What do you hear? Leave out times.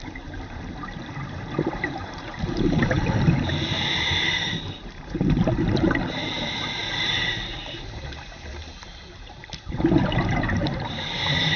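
A scuba diver breathing through a regulator underwater.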